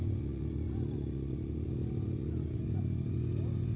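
Sport-touring motorcycle engine idling steadily, just after being started.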